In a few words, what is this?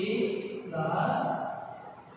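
male voice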